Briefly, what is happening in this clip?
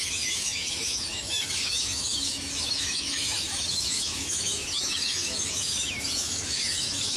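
Parrots screeching and chattering in a dense, high-pitched chorus, many birds calling over one another without a break.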